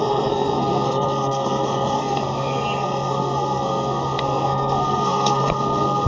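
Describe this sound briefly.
Lotus Grill's battery-powered fan whirring steadily as it blows air up through the burning charcoal.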